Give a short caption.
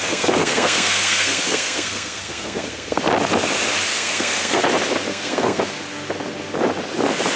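Wind buffeting the microphone over the rush and hiss of white water breaking along the side of a moving cruise ship in rough seas.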